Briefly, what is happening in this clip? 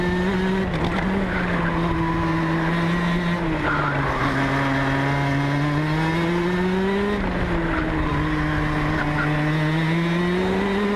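Rotax DD2 kart's two-stroke engine at racing speed.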